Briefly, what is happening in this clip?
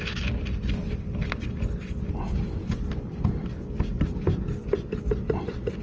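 Hand ratchet clicking in quick runs while the bolts of an Oliver 1550 tractor's steering box top cover are loosened, among scattered metal clinks and scrapes of tools and parts.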